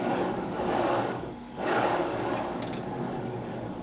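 A 12 mm drawn steel wire bar sliding through the rollers of an ultrasonic transducer holder, rubbing and scraping in two strokes, the second starting about two seconds in. Two light clicks from the flaw-alarm relay, one at the start and one about three seconds in.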